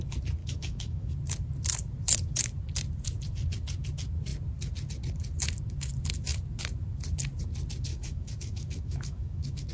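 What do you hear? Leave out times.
Guinea pig chewing a strip of green bell pepper: rapid, crisp crunching clicks in runs.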